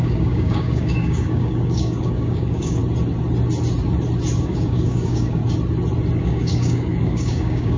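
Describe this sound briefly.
Steady low machine hum, with scattered light clicks and taps from work at a kitchen counter.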